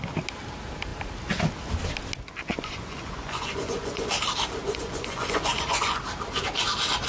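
A few sharp clicks and knocks, then, from about three and a half seconds in, the faint, irregular scratchy scrubbing of a manual toothbrush brushing teeth.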